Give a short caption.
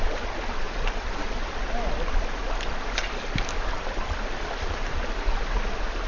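Small rocky creek flowing over stones, a steady rushing.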